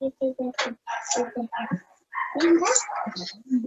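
A child's voice coming faintly over a video call in short, broken bursts of speech, too unclear for the words to come through.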